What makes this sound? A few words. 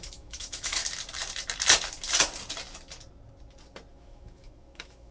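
card pack wrapper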